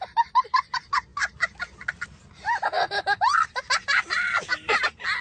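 Laughter: a run of quick, short high-pitched bursts, then longer laughs that rise and fall in pitch.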